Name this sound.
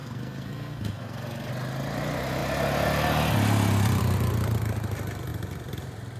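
pickup truck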